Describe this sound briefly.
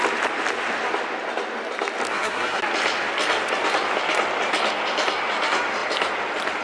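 Football stadium crowd clapping.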